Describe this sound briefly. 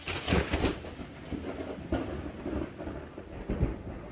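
Thunder with rain.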